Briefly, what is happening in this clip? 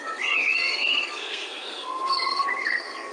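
Golden-naped finch calling.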